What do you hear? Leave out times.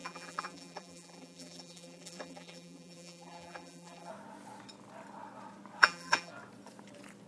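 A 5½-week-old kitten eating soft food from a china plate: scattered small wet clicks and ticks of licking and chewing.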